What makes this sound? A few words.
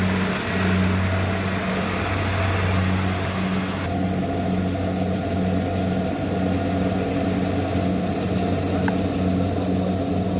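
combine harvester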